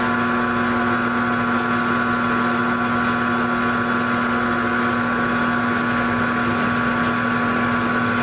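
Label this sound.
milling machine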